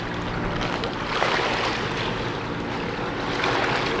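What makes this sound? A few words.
waves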